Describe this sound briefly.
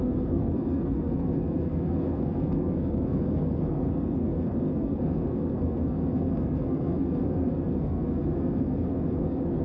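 Steady drone of an Airbus A320-232's IAE V2500 engines and airflow, heard from inside the passenger cabin. Its hiss changes abruptly a few times along the way.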